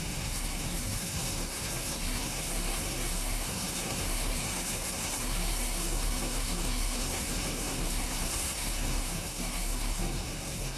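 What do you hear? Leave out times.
MerCruiser 7.4L V8 stern-drive engine idling steadily, with a low even hum.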